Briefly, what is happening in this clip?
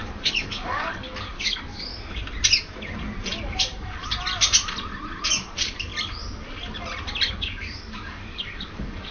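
A flock of small parrots, budgerigars and lovebirds, chirping and squawking nonstop, with many short calls overlapping.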